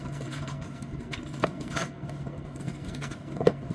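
Wooden slats of a legged mattress being handled and knocked together: scattered light clicks and knocks, with one sharper knock near the end, over a steady low hum.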